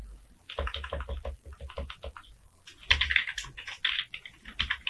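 Computer keyboard typing: quick runs of faint key clicks that start about a second in and get denser about halfway through.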